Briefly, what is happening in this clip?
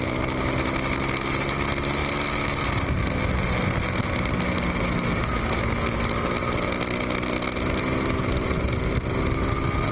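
Ducati 1199 Panigale's 1198 cc Superquadro V-twin at track speed, heard from a camera on the bike, its pitch rising and falling with the throttle.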